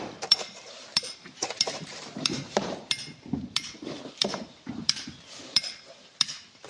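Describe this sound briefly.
A metal hand tool repeatedly striking rock in an uneven rhythm, each blow a sharp knock with a metallic ringing clink, as stone is cut by hand.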